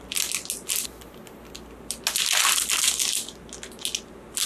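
Clear plastic shrink-wrap on a notepad crinkling as it is handled, in irregular bursts with the longest and loudest about two to three seconds in, and a few sharp crackles near the end.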